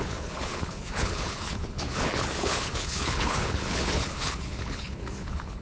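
Rain-proof motorcycle cover rustling and crinkling as it is bunched and folded by hand right against the microphone, a continuous scratchy rustle with many small crackles.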